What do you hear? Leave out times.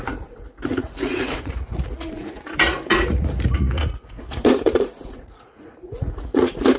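Irregular metallic clinks and clanks of wrenches, bolts and nuts being worked off the centre plate of a tractor wheel rim, some strikes ringing briefly.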